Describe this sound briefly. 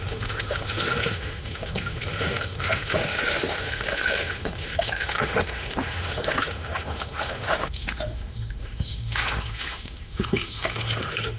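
Water running from an outdoor tap into a wooden vessel as it is filled and rinsed.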